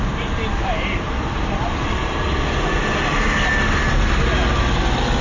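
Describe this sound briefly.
Small cars driving slowly past at close range, one after another, their engines and tyres giving a steady rumble, with faint voices of people in the street.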